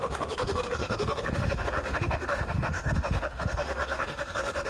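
A jogger panting hard and fast while running, with rubbing and knocking on the handheld camera's microphone.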